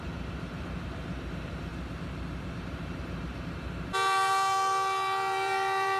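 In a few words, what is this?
locomotive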